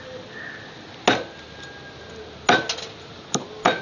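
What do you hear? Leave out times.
Meat cleaver chopping raw chicken on a round wooden chopping board.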